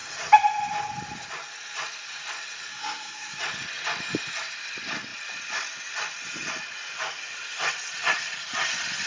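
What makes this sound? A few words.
steam locomotive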